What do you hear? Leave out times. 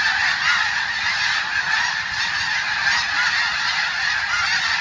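A large flock of snow geese, many of them in flight, calling together in a dense, continuous clamour of overlapping honks.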